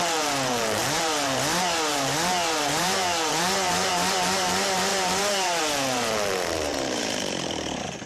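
Two-stroke gas chainsaw running, its engine speed swinging up and down about twice a second, then the revs sliding down to idle near the end.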